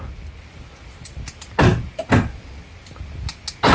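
Sharp mechanical clicks of a car door's lock mechanism: two single clicks about two seconds in, then a louder quick clatter of clicks near the end.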